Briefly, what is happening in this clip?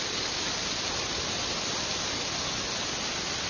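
Wet ice blasting gun spraying onto a steam cleaner's plastic casing, stripping years of paint buildup: a loud, steady hiss.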